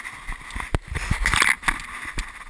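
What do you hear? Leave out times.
Handling noise from a body-worn action camera rubbing against a padded winter jacket: rustling with many sharp knocks and clicks at an uneven rate as the wearer moves.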